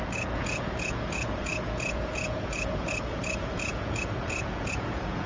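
An insect chirping steadily, about three short, high chirps a second, stopping about five seconds in, over a steady low background noise.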